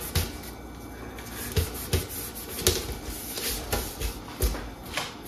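Light knocks and rubbing from a toaster being handled and wiped clean, irregular and about twice a second, over a steady low hum.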